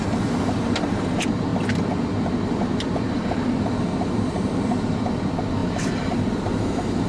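Steady low hum of a car heard from inside its cabin, with a few faint clicks from a phone being typed on.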